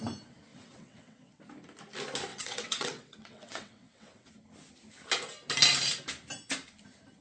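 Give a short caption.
Household handling noises: a series of knocks, thumps and rustles as things are picked up and moved.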